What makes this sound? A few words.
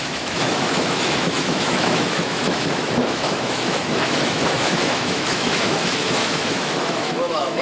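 wind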